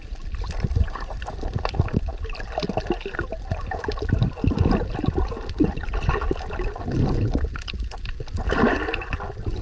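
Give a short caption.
Water rushing and gurgling around an underwater camera as a swimmer moves through the sea.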